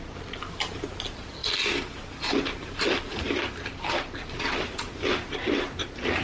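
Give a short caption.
A person biting into and chewing crispy Popeyes fried chicken, with irregular crunches of the breading.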